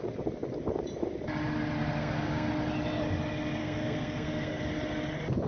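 Wind buffeting the microphone, then, from about one and a half seconds in until shortly before the end, the steady hum of a truck-mounted crane's engine running as it hoists a sailboat on slings. The gusty wind noise returns near the end.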